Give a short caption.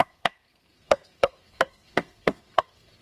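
A knife chopping green bamboo.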